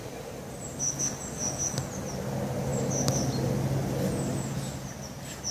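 Small songbirds chirping in short, high, repeated phrases in winter woodland, over a faint low hum and a soft rustle that swells in the middle.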